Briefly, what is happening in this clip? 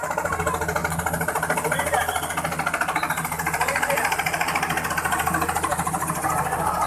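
Small two-bladed light helicopter approaching and descending to land, its pulsing rotor beat growing steadily louder.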